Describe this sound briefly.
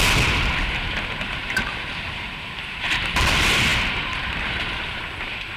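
Explosive demolition charges bringing down steel colliery headstocks: a small bang.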